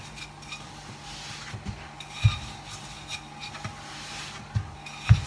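Wooden rolling pin rolling out dough on a floured stone countertop: soft rubbing, with four dull knocks as the pin bumps the counter, the loudest about two and five seconds in.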